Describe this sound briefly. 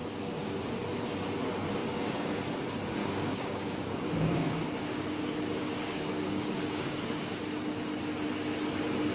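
Steady, loud din of a steel drum factory: machinery and ventilation fans running continuously, with a faint low hum through it.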